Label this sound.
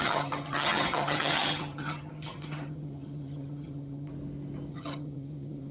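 handling noise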